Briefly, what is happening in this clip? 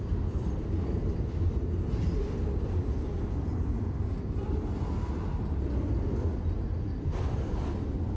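Union Pacific freight train of autorack cars rolling past close by: a steady heavy rumble of wheels on rail, broken by a few sharp clanks.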